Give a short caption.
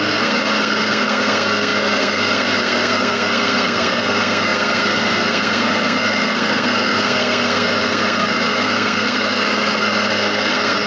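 Polaris Sportsman 570 ATV's single-cylinder engine pulling up to speed.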